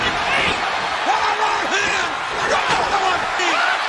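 Wrestling broadcast audio: a commentator talking over steady arena crowd noise, with a thud of a body hitting the ring right at the start.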